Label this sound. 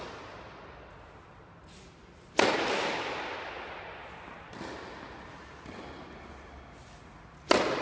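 tennis racket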